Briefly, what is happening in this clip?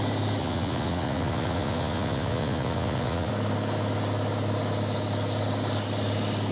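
Tractor engine running steadily under load while mowing hay with a disc mower, a constant deep hum with no change in speed.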